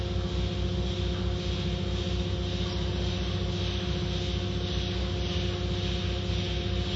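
Automatic car wash running: a steady hiss of water spray and cloth brushes washing over a car, with a steady hum from the machinery's motors.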